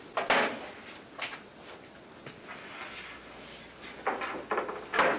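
Large wooden sled base panel being handled and flipped over on a table saw's table, knocking against the top: two loud knocks, about half a second in and near the end, with a few lighter bumps between.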